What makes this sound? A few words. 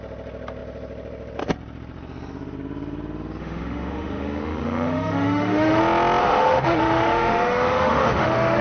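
motorcycle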